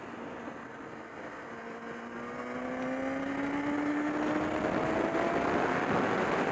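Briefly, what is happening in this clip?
Racing motorcycle engine heard onboard, with a heavy rush of wind noise.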